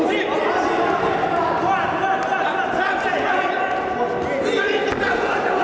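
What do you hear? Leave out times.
Men shouting at a kickboxing bout, several voices overlapping and echoing in a large sports hall, with repeated dull thuds of blows landing and feet on the ring floor.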